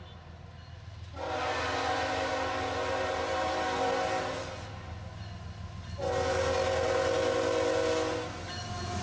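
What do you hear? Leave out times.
Diesel freight locomotive's air horn sounding four long blasts, each a chord of several notes.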